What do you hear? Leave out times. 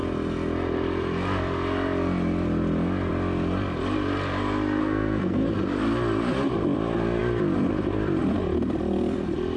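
Dirt bike engine running hard and revving up and down continuously as the bike is ridden along a rough forest single-track trail.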